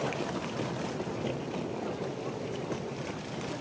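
Steady rushing noise of wind buffeting the microphone, with indistinct voices underneath.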